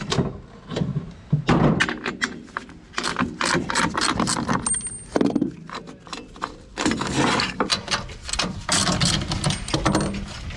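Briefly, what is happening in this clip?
Irregular metallic clinks and knocks as a socket ratchet and galvanized steel brackets are handled on a truck trailer's load floor.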